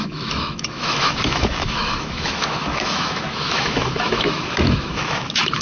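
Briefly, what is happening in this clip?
Water sloshing around a kayak and wind on the microphone, with a few short breathy rushes and scattered handling knocks.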